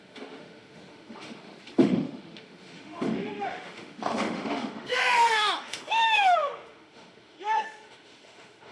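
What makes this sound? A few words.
bowling ball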